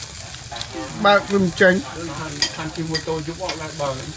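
Beef and vegetables sizzling on a wire grill over hot charcoal, with a steady hiss and a few sharp pops. Voices are heard in the background, loudest in two short calls a little over a second in.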